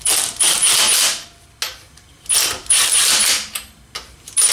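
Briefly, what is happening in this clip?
Lug nuts clinking as they are handled and threaded onto a car wheel by hand.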